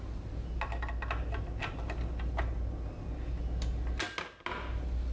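Light plastic clicks and taps from a loose espresso-machine button panel being handled, about ten in quick succession, then two sharper clicks near the end, over a steady low hum.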